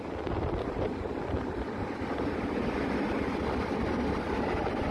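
Steady low rumble of a tower ladder fire truck's engine running, mixed with wind buffeting the microphone.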